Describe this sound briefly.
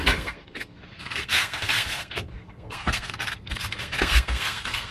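Depron foam sheets rubbing and scraping as they are handled and pressed down on the bench, in irregular scratchy bursts. A few dull thumps come in between, as cast iron weight plates are set on the foam.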